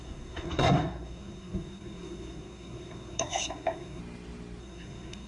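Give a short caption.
Kitchen utensils and dishes knocking and clinking.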